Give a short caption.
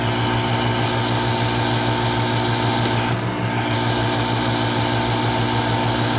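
Hot air rework station blowing steadily over the board's soldered BGA RAM chips to melt their solder: a steady mechanical hum.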